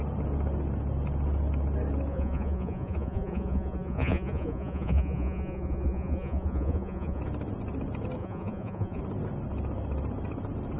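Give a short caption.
Steady low hum of running aquarium equipment under a faint hiss.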